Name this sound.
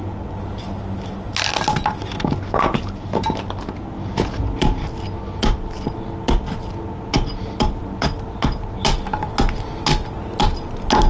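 wood splitting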